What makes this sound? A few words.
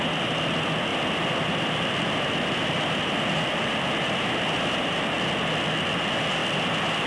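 jet engine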